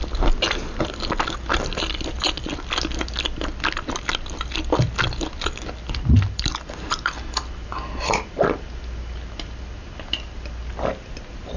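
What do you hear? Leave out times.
Close-up mouth sounds of biting and chewing air-fried pork belly and cream pasta: many small wet clicks and smacks.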